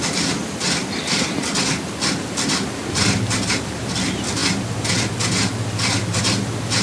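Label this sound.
floppy drive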